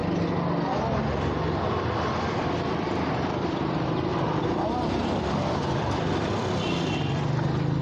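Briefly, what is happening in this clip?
Street traffic noise.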